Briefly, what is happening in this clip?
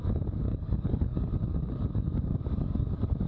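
BMW R1200GS flat-twin engine running at a steady cruising speed, with wind rushing over the camera microphone and road noise.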